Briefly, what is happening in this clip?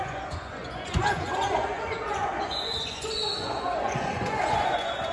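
Basketball bouncing and players running on an indoor gym court, heard as irregular knocks under a steady din of spectators' and players' voices and shouts, with the echo of a large hall.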